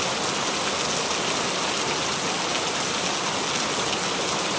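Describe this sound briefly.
Steady rain: a dense, even hiss of falling rain with fine separate drop hits, unchanging throughout.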